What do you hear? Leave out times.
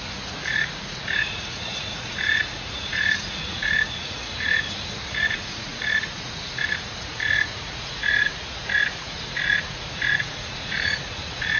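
Northern mole cricket calling.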